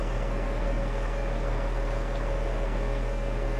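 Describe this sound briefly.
Concrete mixer truck running steadily while it discharges concrete down its chute, a constant whine held over the engine. Three brief sharp clicks stand out.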